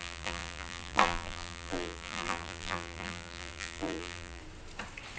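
A spatula stirring and scraping a thick onion-tomato masala with spice paste around a kadai, with faint sizzling from the frying mixture. The stirring comes as a soft run of scrapes and light ticks, one a little louder about a second in.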